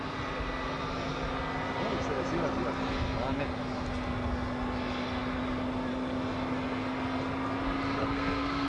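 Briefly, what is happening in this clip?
Engine and propeller of a motorized hang glider droning overhead in flight.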